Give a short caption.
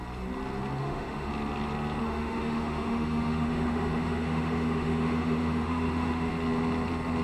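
Small outboard motor driving a small boat.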